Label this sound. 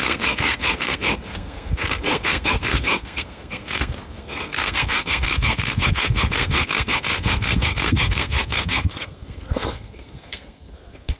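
hand saw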